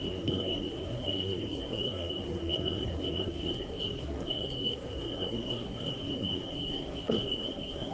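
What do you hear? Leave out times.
Steady, wavering high trilling of night insects.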